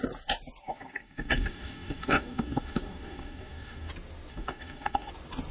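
Small wooden chair parts being handled and set down on a workbench: two sharp wooden knocks, about half a second and about two seconds in, with a few lighter ticks over a faint low hum.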